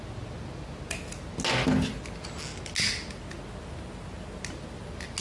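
Small handling clicks and taps of thread and tools, with a louder short snap about one and a half seconds in and a sharp click a little after two and a half seconds in: a disposable lighter being struck to flame for singeing the knotted thread end.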